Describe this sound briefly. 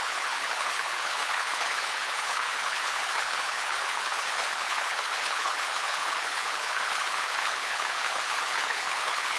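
Steady gentle rain falling, an even, unbroken hiss of many drops.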